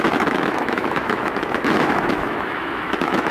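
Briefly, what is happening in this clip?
Aerial fireworks shells bursting one after another.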